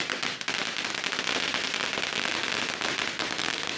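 Strings of Lunar New Year firecrackers going off in a rapid, continuous crackle of loud bangs, breaking out suddenly right at the start and carrying on without a pause.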